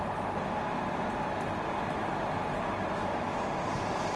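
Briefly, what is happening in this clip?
Madrid Metro train running, heard from inside the carriage: a steady rumble and rush of wheels on rail, with a faint steady whine.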